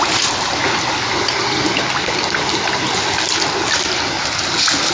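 Water trickling steadily, with scattered light ticks and rustles over it.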